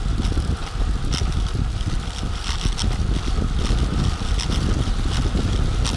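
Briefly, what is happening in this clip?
Wind rushing over the microphone of a bike-mounted camera at road-bike speed, about 17 to 20 mph, mixed with the rumble of road-bike tyres rolling on a concrete path. A few faint ticks come through the steady noise.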